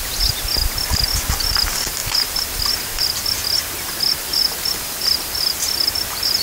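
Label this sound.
insect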